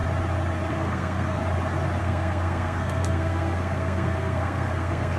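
Steady low hum with a faint even hiss: room tone, no events.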